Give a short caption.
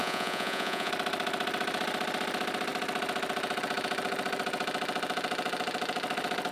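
Small homemade oscillating ('wobbler') model engine running fast, with a rapid, even beat of its strokes. Its note wavers a few times as the speed shifts.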